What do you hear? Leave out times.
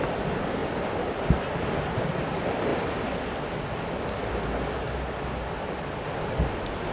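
Water rushing and splashing out through a canal lock's gates into the pound below, a steady churning rush.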